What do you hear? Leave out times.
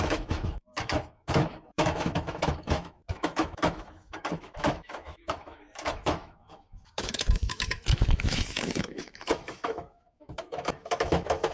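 Aluminium drink cans and glass bottles knocked and set down one after another into a vending machine's metal drink tray, a steady run of clinks and thunks.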